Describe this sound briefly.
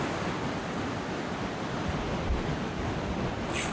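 Ocean surf breaking and washing up a sand beach, a steady rushing wash of waves and foam.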